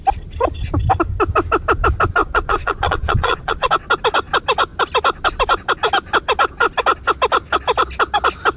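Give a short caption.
Chukar partridges calling.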